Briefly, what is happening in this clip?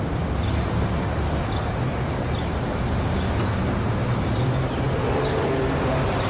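Busy city street ambience: steady traffic noise with motor vehicle engines running and passing.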